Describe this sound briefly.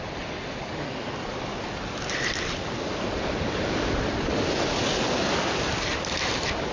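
Ocean surf breaking and washing over a rocky shoreline, with wind buffeting the microphone.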